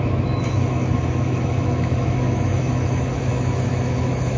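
Okuma Genos L3000-E CNC lathe running, its spindle turning the chuck with a steady hum. Coolant comes on about half a second in and sprays against the enclosure window, adding a high hiss.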